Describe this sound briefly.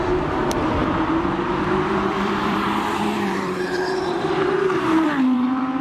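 Audi R8 V10 Plus's 5.2-litre V10 engine running.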